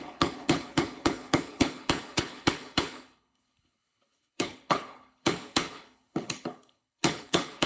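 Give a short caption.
Claw hammer driving a bent-tipped nail into a pine board.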